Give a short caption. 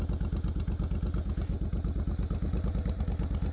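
Motorcycle engine running steadily with an even, rapid exhaust beat.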